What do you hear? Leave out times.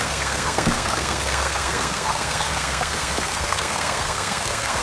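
Steady splashing of a stream of water pouring down into a pond.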